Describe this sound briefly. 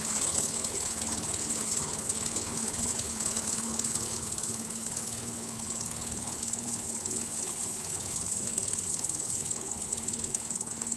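Lawn mower running steadily as it is pushed across the grass, an even motor hum with a faint rattle.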